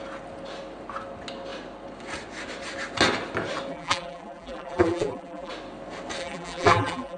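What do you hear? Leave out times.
Kitchen knife scraping and tapping on a plastic cutting board while a raw flounder is skinned and picked apart by hand.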